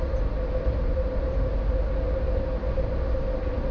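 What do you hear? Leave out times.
Train running steadily on the rails, heard from inside a moving coach: a continuous low rumble of wheels on track with a steady humming tone over it.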